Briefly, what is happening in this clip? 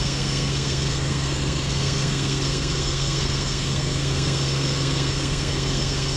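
Helicopter in flight: a steady engine and rotor drone, with a constant high-pitched whine above it.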